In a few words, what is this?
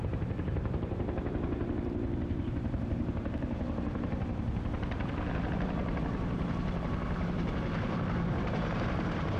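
helicopter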